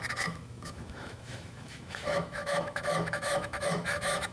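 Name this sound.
card scraper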